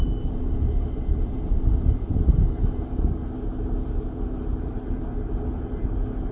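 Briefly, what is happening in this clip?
British Rail Class 150 diesel multiple unit standing at a platform with its underfloor Cummins diesel engines running at idle, a steady low rumble with a held hum.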